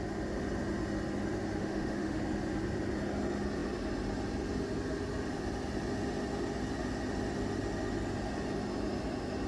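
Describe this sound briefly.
Milling machine humming steadily.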